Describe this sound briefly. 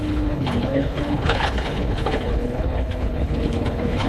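BMW 325 Group H rally car's engine heard from inside the cabin at stage pace, its pitch climbing and dropping back again and again through gear changes. Gravel clatters against the underbody throughout.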